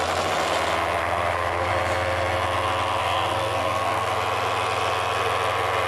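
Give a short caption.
Small battery-powered DC motors of a toy plane spinning plastic propellers.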